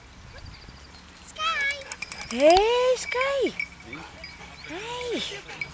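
Husky vocalising in drawn-out 'woo' calls: three pitched calls, each rising and then falling, the last one near the end, with a wavering higher whine before them.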